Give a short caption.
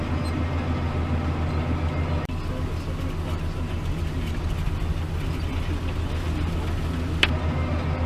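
John Deere 7700 tractor's diesel engine running steadily, heard from inside the cab, with a Loftness stalk shredder running behind it through cornstalks.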